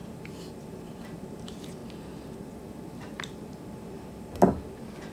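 Soft wet squishing and small ticks as the skin is peeled by hand off a blanched tomato in a steel bowl of water. A sharper knock comes about four and a half seconds in, followed by a couple of softer taps.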